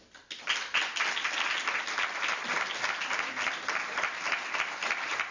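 Audience applauding: a few scattered claps, then the whole room clapping steadily from under a second in.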